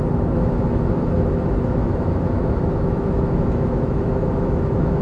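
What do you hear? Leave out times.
Airbus A320 cabin noise in flight while descending: a steady rumble of engines and airflow.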